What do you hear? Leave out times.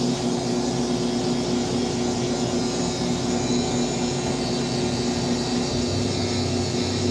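Handheld hair blow dryer running steadily as it blows the hair dry, a constant motor hum under rushing air.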